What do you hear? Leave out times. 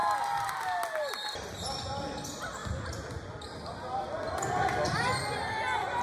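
Basketball game play on a hardwood gym court: sneakers squeaking in many short rising-and-falling chirps, the ball bouncing, and spectators' voices in the background.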